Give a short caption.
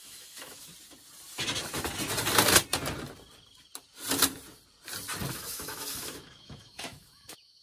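Insects chirring steadily, with a few faint chirps.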